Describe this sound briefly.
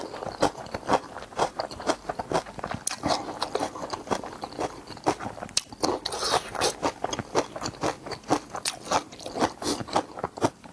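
Close-up slurping and chewing of spicy instant ramen noodles.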